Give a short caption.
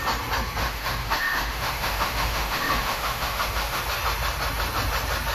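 HO scale model steam locomotive sound.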